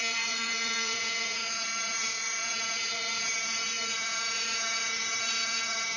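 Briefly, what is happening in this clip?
Small two-stroke model aircraft engine turning a 10 x 5 propeller: a few short taps and catches.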